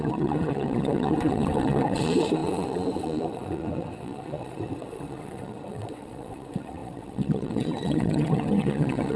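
Underwater water noise heard from inside the water, an uneven rushing and gurgling that swells and fades, with a brief hiss about two seconds in.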